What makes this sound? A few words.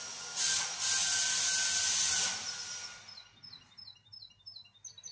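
bird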